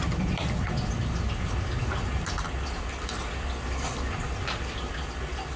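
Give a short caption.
Scattered light clicks and taps as a small plastic cup scoops aquarium substrate and works around a glass fish bowl.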